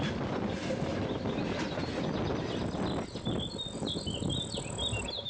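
Wagons of a freight train rolling past directly overhead with a dense rumble and rattle, which falls away about three seconds in; after it, small birds chirp in short repeated calls.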